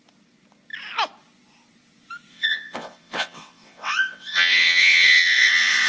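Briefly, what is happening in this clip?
A baby of about eight and a half months squealing and babbling in short high-pitched bursts with pauses between.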